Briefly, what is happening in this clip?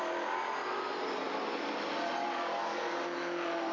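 A pack of oval-track stock cars racing, several engines running hard together without a break, their pitch wavering up and down as the cars go round.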